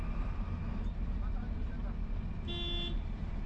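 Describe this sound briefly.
Engine and road noise heard from inside a moving bus cabin, a steady low rumble.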